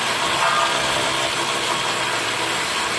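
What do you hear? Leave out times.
A power tool running steadily and loudly, driving a socket on a long extension bar on the car's front suspension.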